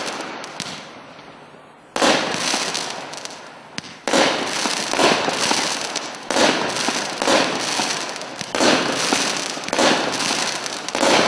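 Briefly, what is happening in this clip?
Multi-shot consumer fireworks battery (cake) firing.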